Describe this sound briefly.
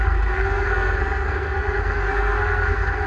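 Deutz-Fahr Agrosun tractor's diesel engine idling, heard close to its exhaust stack.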